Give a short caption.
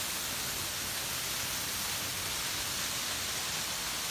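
Tall waterfall plunging over a rock cliff into a pool close by: a steady, loud rush of falling water.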